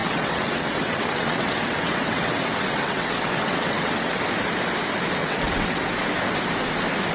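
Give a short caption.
Small mountain waterfall falling onto rocks.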